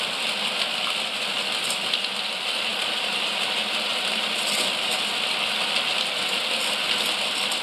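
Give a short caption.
Mould King 11012 motorised plastic-brick roller coaster running: its electric motor drives the plastic chain lift with a steady clatter, dotted with small clicks and rattles of the cars on the track.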